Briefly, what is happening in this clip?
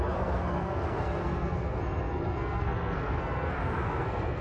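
Boeing 787-8 airliner's jet engines and rolling noise during the landing rollout: a steady rumbling jet noise.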